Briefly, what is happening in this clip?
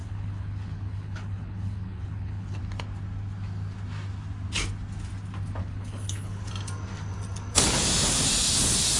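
Wood lathe running with a steady low hum.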